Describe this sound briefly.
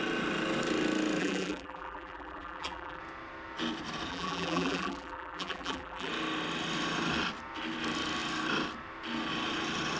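Curved skew chisel cutting a spinning oak spindle on a wood lathe: a rasping hiss of shavings peeling off in passes, broken by brief pauses.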